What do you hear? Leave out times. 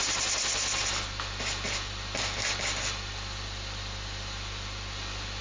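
A paintbrush scratching and scrubbing oil paint onto a hard painting board in quick rapid strokes.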